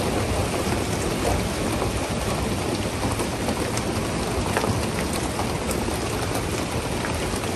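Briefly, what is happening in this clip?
Heavy rain falling steadily.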